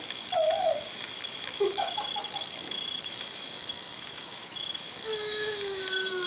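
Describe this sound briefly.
Siberian husky howling and whining.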